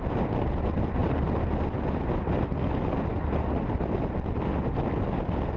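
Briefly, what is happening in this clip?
Classic Mini with a 1380cc A-series engine cruising on the road, its low engine drone mixed with steady wind rush over the outside-mounted microphone and tyre noise.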